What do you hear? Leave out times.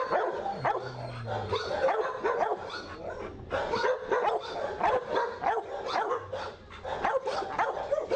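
Shelter dogs in their kennel runs barking and yipping, many at once, in a continuous overlapping din with no let-up.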